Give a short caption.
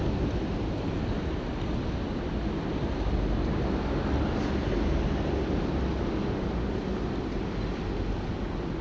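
Rain and city street noise: a steady wash of sound with a heavy, uneven low rumble.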